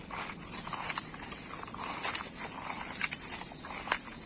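Steady high-pitched insect chorus, with soft irregular rustling and a few light knocks.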